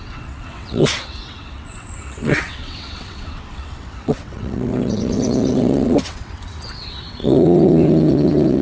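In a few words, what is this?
dog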